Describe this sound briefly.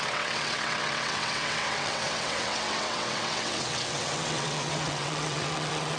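Wood chipper's engine running steadily at working speed while branches are fed through it.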